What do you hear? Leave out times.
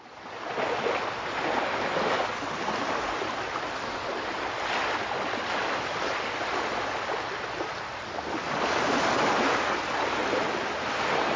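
Waves washing in.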